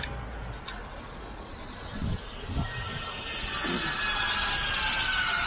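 A power tool from renovation work on a shop front starts up about halfway through and runs with a steady hissing whine. Before it, low street traffic rumble and a few dull knocks.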